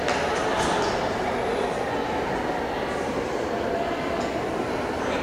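Steady rumbling background noise of a large indoor arena, with faint, indistinct voices in it.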